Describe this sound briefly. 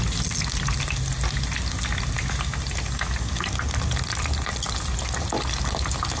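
Breaded fish fillet frying in hot oil in a frying pan, just after being flipped: a steady sizzle full of fine crackles and pops.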